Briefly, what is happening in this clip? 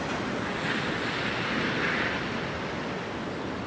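Lake waves washing against the shore, with wind buffeting the microphone.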